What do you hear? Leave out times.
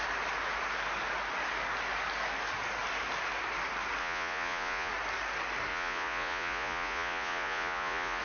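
Large audience applauding: dense, unbroken clapping that starts all at once and holds steady.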